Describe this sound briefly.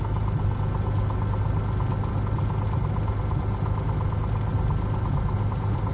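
Piper Lance's six-cylinder piston engine running steadily at low power, a constant even note heard from inside the cabin.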